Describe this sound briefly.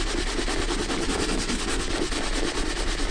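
Abbeyhorn shoe brush scrubbed rapidly back and forth over the black Klondike leather of a Red Wing 9874 boot, a dry, even bristle-on-leather rubbing. This is the first step of boot care: brushing off dust before any cream goes on.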